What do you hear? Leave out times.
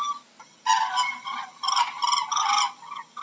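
Cranes calling: many short, loud, overlapping calls.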